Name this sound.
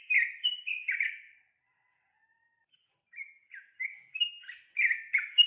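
bulbul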